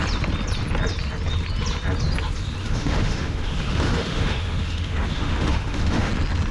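Footsteps on a path under a steady low rumble, with birds singing short high notes in the background.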